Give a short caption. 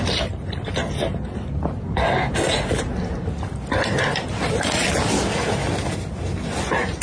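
Close-up eating sounds of a person slurping wide noodles from a spicy broth and chewing.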